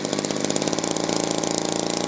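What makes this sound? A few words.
brush cutter engine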